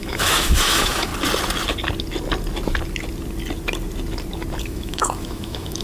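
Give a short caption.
Close-miked chewing of crispy fried chicken: moist chewing mixed with small crackles from the breading.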